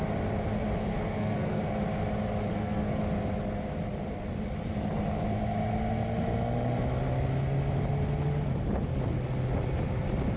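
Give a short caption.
Motorcycle engine pulling along the road.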